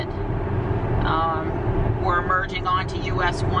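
Steady road and tyre noise inside the cabin of a Tesla Model X, an electric car with no engine sound, cruising at highway speed. A voice talks over it from about a second in, with a short gap about two seconds in.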